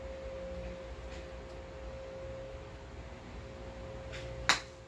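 A golf club strikes a ball off a driving-range hitting mat once, a sharp crack about four and a half seconds in, just after a faint swish of the downswing. A steady humming tone sounds underneath until the shot.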